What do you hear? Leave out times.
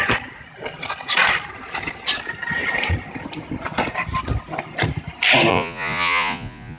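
Grappling on tatami mats: bodies and clothing scuffling and shifting, with irregular sharp thumps of limbs and bodies against the mat. Brief grunts or voices come in between.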